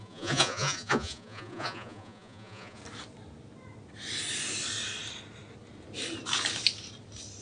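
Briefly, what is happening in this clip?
Black fine-tip pen drawn along a clear plastic ruler across paper.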